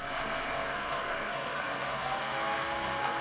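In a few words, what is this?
electric drill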